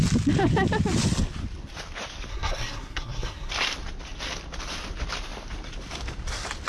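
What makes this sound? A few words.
footsteps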